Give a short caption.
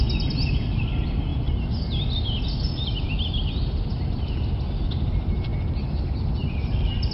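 Outdoor ambience of small birds chirping over a steady low rumble.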